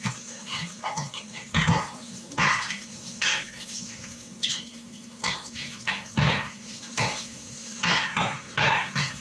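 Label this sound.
frying pan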